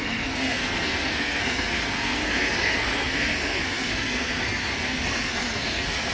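Swiss Federal Railways (SBB) passenger train passing, its coaches rolling by in a steady rush of wheel-on-rail noise.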